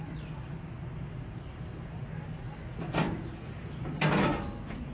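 Two loud metallic clanks about a second apart in a steam locomotive's cab, the second louder and ringing on briefly, followed by a fainter knock, over a steady low background rumble.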